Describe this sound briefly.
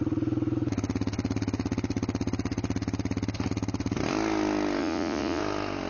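Raptor ATV engine being revved up and down repeatedly while riding through snow.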